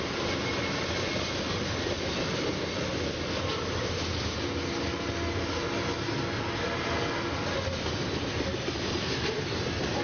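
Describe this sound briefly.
Diesel freight locomotive horn.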